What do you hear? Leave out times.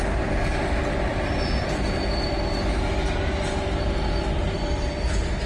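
Coal-loaded open freight wagons of a train rolling past, a steady rumble and rattle of wheels on rails.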